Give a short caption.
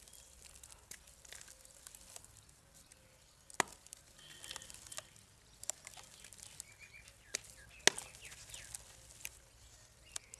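Dry dirt chunks crumbled by hand into a basin of muddy water. Quiet crunching and crackling with soft wet sloshes, broken by a few sharp clicks as lumps snap.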